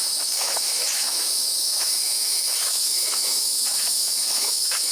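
A steady, high-pitched chorus of insects, with footsteps at walking pace on a sandy dirt trail.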